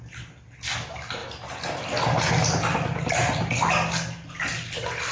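A hand sloshing and swirling through a basin of soapy water, with irregular splashes that grow busier and louder about two seconds in.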